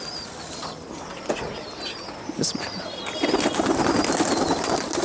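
A flock of pigeons feeding on a concrete floor, with scattered light taps at first. From about halfway, as feed is thrown among them, comes a rush of flapping wings that grows louder near the end.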